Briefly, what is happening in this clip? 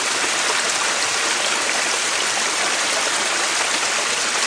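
Small forest waterfall on a stream, water pouring over rocks in a steady rushing splash.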